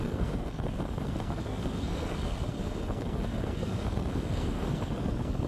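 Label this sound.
helicopter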